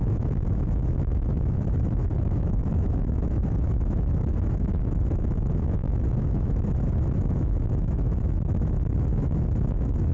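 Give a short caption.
Steady, unchanging low rumble of an aircraft in flight.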